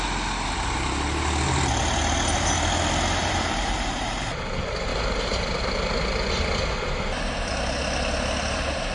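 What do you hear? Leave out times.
Swaraj 855 and John Deere 5210 diesel tractor engines running hard under load as the two tractors pull against each other in a tug-of-war.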